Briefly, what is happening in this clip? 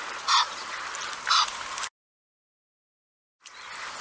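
Egyptian goose calling.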